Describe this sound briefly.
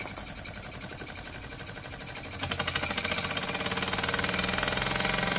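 Mamod TE1a model steam tractor's single oscillating-cylinder steam engine running free on steam, a rapid even chuffing of exhaust beats.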